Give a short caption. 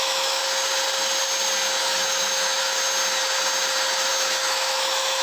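Electric angle grinder with a sanding disc running at a steady speed, its motor whine constant throughout.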